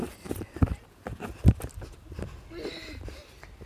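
Scattered short knocks and soft thumps, the loudest about one and a half seconds in, with a brief voice near the end.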